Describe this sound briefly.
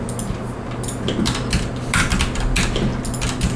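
Computer keyboard keys tapped in irregular short runs while shortcuts are pressed and an object name is typed, over a faint steady low hum.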